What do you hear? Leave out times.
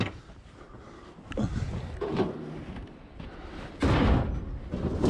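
Rusty metal barbecue frame being loaded into the back of a van, knocking and clanking against the scrap ovens and other metal already inside.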